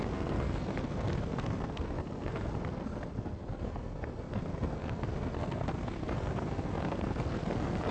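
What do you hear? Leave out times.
Heavy wind noise on the microphone of a twin-turbo Nissan 300ZX (Z32) driven at speed, with the 3.0-litre twin-turbo V6 faintly rising and falling in pitch underneath.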